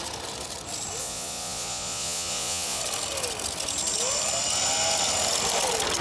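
Electric motor and propeller of an ultra-micro RC biplane whining as it taxis, the pitch swooping up and down several times as the throttle is blipped. It grows louder as the plane comes closer.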